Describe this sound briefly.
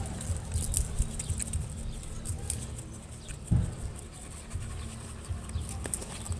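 A puppy whimpers briefly.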